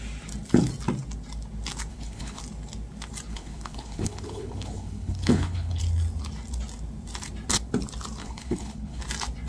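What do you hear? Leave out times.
A silicone spatula scraping and folding soft cream in a glass bowl, with faint clicks and squelches.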